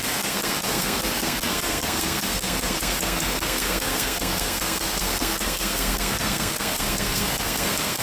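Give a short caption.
Mechanical watch movement ticking.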